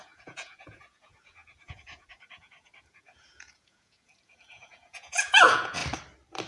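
American Bully puppy breathing hard and snuffling close to the microphone, with short faint sounds at first and a loud cluster of breathy sounds about five and a half seconds in.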